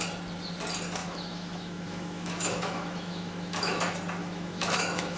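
A small pet parakeet clambering on the wire bars of its cage: a handful of brief scratching, clicking rattles from claws and beak on the metal, over a steady low hum.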